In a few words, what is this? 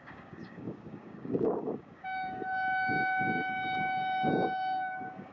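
train horn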